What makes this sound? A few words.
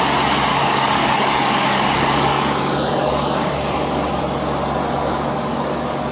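engine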